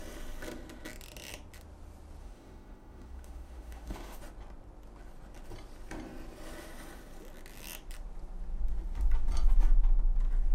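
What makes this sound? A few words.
leather tools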